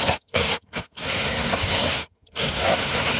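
Cordless drill boring into wood in stop-start bursts, each a second or so long with short pauses between. The bit is smaller than the hole needs, so it is run several times and worked around to enlarge the hole.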